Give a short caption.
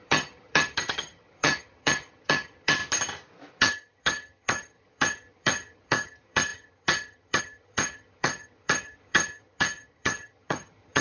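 Hand hammer striking a red-hot knife blank on a steel anvil.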